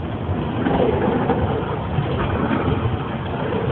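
Car cabin noise while driving on a snow-covered road: a steady low rumble of engine and tyres.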